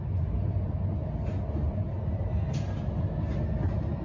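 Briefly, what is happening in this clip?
Siemens Avanto tram-train heard from inside the car while running.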